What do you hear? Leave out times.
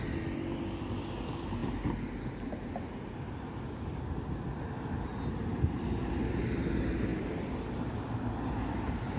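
Road traffic.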